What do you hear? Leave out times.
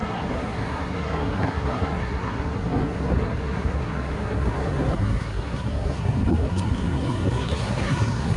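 Road traffic and vehicle noise heard while moving along a road.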